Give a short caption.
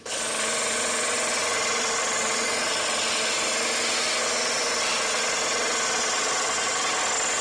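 Small bench belt sander running, its electric motor humming steadily, with long loud stretches of gritty sanding noise as a plywood box is pressed against the belt.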